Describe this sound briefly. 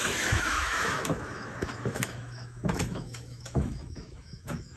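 Footsteps and knocks on wooden floorboards and deck boards.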